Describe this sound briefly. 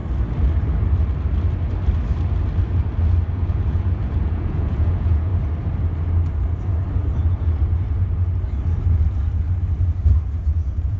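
Cabin noise of an Airbus A380-800 on its landing rollout: a loud, steady low rumble from the wheels on the runway and the engines, heard through the fuselage.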